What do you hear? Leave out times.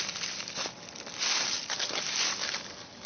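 Dry leaves rustling and crunching underfoot in uneven bursts.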